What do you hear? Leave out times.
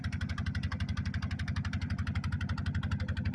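Small wooden fishing boat's inboard "dompeng" single-cylinder diesel engine running steadily with the boat under way, a fast, even chugging beat.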